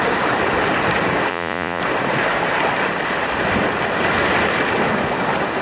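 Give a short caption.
Columbia River waves washing against the shore: a steady rushing noise.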